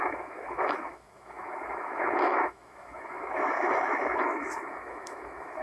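Static and hiss from a Tecsun S-8800 shortwave receiver's speaker, tuned to 3846 kHz, in a gap between voices on the station. The sound is thin and narrow-band, with a louder crackle of static about two seconds in.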